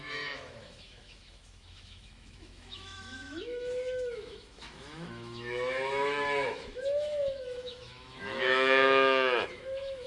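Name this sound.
cow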